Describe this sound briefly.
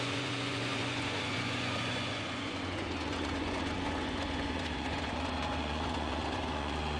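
Kitfox light aircraft's piston engine and propeller heard from the cockpit. It starts as a steady rush of engine and air noise.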